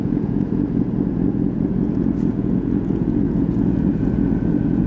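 Honda CBR600RR inline-four sportbike with a Leo Vince aftermarket exhaust, running at steady revs and heard on board the moving motorcycle.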